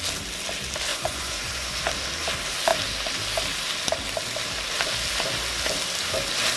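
Raw ground beef sizzling in hot oil as it starts to brown in a white enameled pot, with a wooden spatula breaking it up and scraping and tapping against the pot now and then. The sizzle cuts off abruptly near the end.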